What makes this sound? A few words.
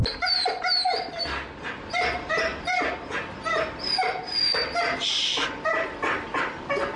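dog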